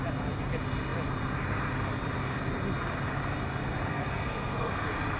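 Krone Big X 650 forage harvester chopping maize, with the tractor pulling the trailer alongside it: a steady engine drone with an even hum of machinery over it.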